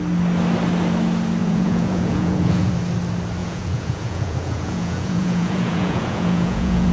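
Ocean surf washing steadily, with a low steady hum that fades out and returns a few times.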